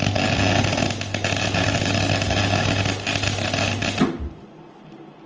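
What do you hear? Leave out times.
Electric arc welding on steel.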